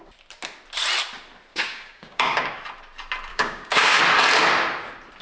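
Handheld cordless power driver running in bursts, working bolts on the truck: a few short spurts first, then longer runs of about a second each.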